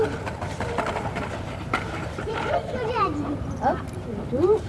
Lyon, Place Schonberg, Children playing on a place in front of the Library.
Lyon, France